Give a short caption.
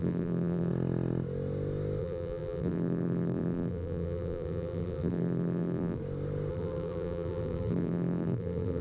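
Honda Beat scooter's single-cylinder engine heard through a loud aftermarket WRC racing exhaust while riding.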